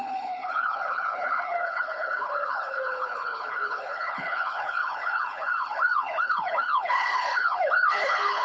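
Siren yelping in quick repeated rising-and-falling sweeps, about three a second, with a hiss joining in near the end.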